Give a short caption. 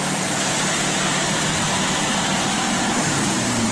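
4x4 SUV engine working hard at steady high revs while pushing through deep mud and water.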